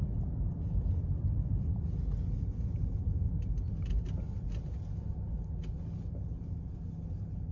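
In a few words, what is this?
car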